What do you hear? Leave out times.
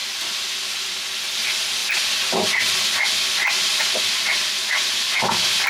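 Shrimp sizzling in olive oil and butter in a hot skillet, a steady hiss.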